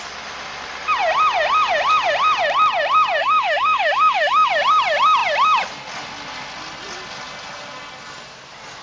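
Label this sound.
siren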